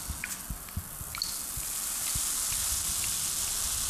Sound effects > Objects / House appliances
Serving Champagne on Glass 1
Serving a full bottle of champagne in a glass. Can clearly make out the initial "gloob gloob" and afterwards the "fizz" of the bubbles.
Fizz, Serving